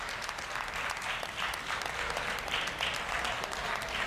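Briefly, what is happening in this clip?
Large audience applauding steadily, a dense patter of many hands clapping.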